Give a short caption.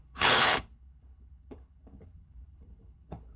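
Cordless drill with a Torx (star) bit driving the brake rotor's screws into an electric scooter's hub motor, in short bursts.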